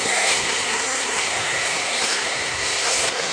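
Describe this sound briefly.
RC drift cars running on the track: a steady whine and hiss of small electric motors and sliding tyres.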